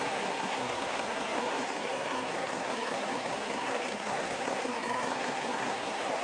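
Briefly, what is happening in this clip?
Electric fan motor from a 1988 HARCO screen printing dryer running steadily with its blade spinning: an even whir with a thin steady tone through it.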